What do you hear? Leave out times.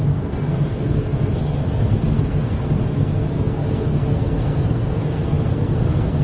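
VW T5 van driving on a snow-covered road on studded winter tyres: a steady low rumble of engine and tyre noise, with a couple of brief clicks.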